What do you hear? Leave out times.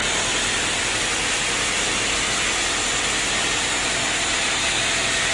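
Band sawmill running free, not yet cutting: a steady, loud hiss from the spinning band blade and its drive.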